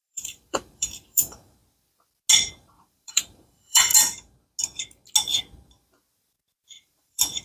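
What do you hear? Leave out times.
Eating sounds: short clicks and clinks of chopsticks against a china plate, together with mouth sounds of eating noodles, coming in scattered clusters with silent gaps between.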